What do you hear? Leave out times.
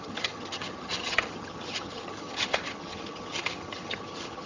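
Folded paper being creased, slid and pressed together by hand: irregular soft rustles, crackles and short clicks throughout, over a faint steady hum.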